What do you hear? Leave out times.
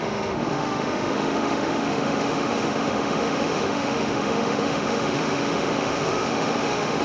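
Poxurio 6000 W dual-fuel inverter generator, fed from a propane tank, started for the first time.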